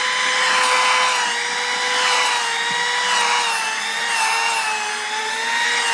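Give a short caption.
Handheld electric planer shaving the edge of a wooden plank.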